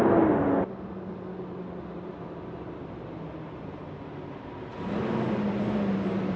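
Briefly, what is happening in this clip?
Semi-truck running along the highway, its diesel engine and tyres making a steady drone.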